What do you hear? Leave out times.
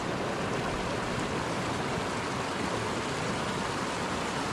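River water rushing steadily over a low rock ledge in a small cascade.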